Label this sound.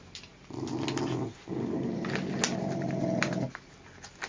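dog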